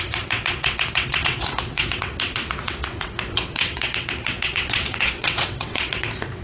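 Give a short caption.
Lato-lato clacker toy.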